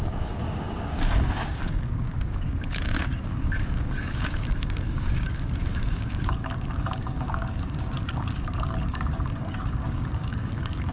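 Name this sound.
pouring water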